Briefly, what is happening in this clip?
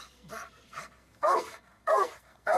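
A large black shepherd-type dog barking.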